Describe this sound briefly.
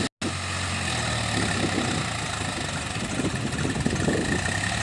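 Swaraj tractor diesel engines running, working hard under heavy load with repeated surges while pulling a laden tractor and trailer through river water.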